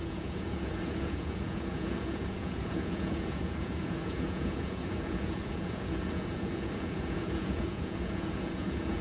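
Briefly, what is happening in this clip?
Dishwasher running: a steady motor hum under an even rushing noise, with no change in level.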